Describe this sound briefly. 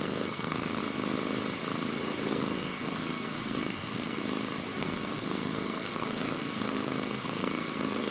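Siberian cat purring steadily and faintly while being stroked.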